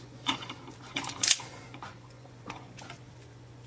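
Hand ratcheting crimping tool squeezing an insulated ferrule onto a stranded wire end: a series of faint, irregular clicks, the sharpest about one and a half seconds in.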